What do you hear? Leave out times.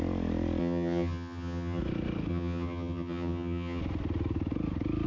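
Dirt bike engine ridden on a motocross track, revving up and dropping back again and again as the rider accelerates out of the turns and eases off into them.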